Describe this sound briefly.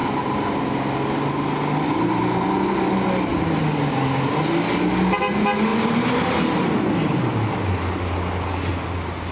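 Battle Motors LET2 garbage truck with a McNeilus rear-loader body running.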